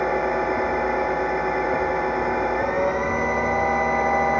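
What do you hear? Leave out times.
Twin-spindle CNC lathe running as it turns a small brass part.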